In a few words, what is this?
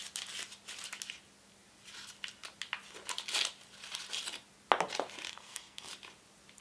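wrapper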